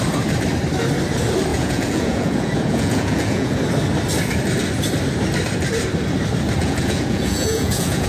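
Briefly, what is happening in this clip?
Loaded freight cars (covered hoppers and tank cars) of a passing freight train rolling steadily by, their steel wheels clacking over the rail joints.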